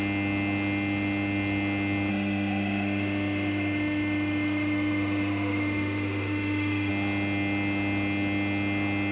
In an underground mine, a power plant alimenting two big pumps.
France, 22 November 2015